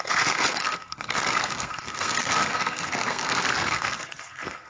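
Clear plastic polybag crinkling as it is handled, opened and pulled off a garment. The crackling stops near the end.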